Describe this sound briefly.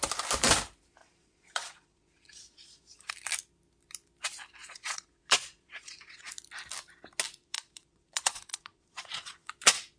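Close handling sounds of carbon fiber lamination with gloved hands: crinkling and rubbing of fabric and film over a resin-wet carbon fiber sheet.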